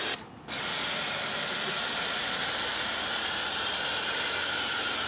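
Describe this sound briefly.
Electric high-pressure washer spraying coloured foam through its foam cannon.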